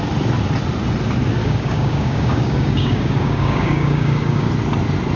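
Motor scooter engines running in slow street traffic: a steady low drone.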